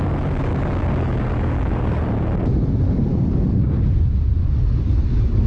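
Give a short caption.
Motorcycles running flat out, heard as a heavy rush of wind on the microphone over a steady engine drone. It starts from the Royal Enfield Interceptor 650's parallel-twin engine, with a KTM RC 390 running alongside.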